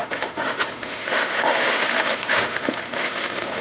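Cardboard box flaps being pulled open and plastic packing wrap crinkling under a hand, with a sharp snap about one and a half seconds in.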